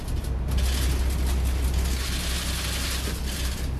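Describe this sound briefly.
Camera shutters firing in rapid bursts, in two stretches.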